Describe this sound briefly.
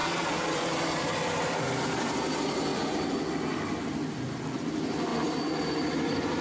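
Light single-rotor helicopter flying low past, a steady loud rush of engine and rotor noise with a low hum underneath.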